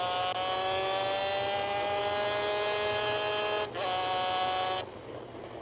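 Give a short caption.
Racing go-kart engine at high revs, heard from the kart's onboard camera, its pitch climbing slowly as the kart accelerates.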